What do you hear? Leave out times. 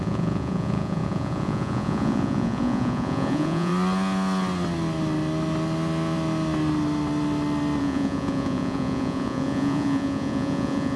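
Formula Student race car engine running during a static noise test.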